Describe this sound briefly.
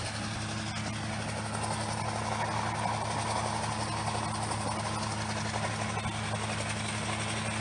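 Tractor engine running steadily under PTO load, driving the compressor of an Olmi 400R air-impulse deleafer, with a rushing hiss from the air blasts stripping leaves.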